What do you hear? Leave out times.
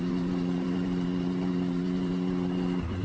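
Triumph Street Triple 675's inline three-cylinder engine through an aftermarket Two Brothers Racing exhaust, cruising at highway speed with a steady, even note.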